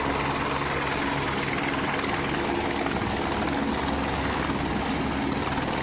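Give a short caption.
Helicopter approaching and landing on a helipad.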